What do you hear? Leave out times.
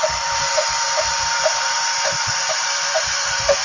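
Robot vacuum-mop running: a steady whir and hiss from its motors.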